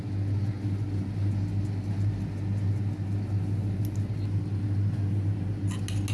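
Steady low electrical-sounding hum. A few sharp clicks and light knocks come near the end, as the metal flour sieve is handled and lifted off the bowl.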